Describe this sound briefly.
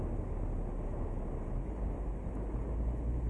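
A moving car's road noise picked up by a camera mounted on the outside of the car.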